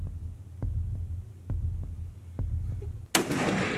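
Slow, low thuds about a second apart over a low hum, like a dramatic heartbeat effect. Then a single loud rifle shot about three seconds in, ringing out as it dies away.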